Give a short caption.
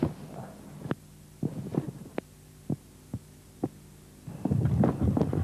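Irregular knocks and thumps over a low steady hum.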